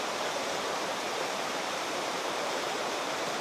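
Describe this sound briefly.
Steady rush of white water tumbling over the rocks of a jungle waterfall and rapids.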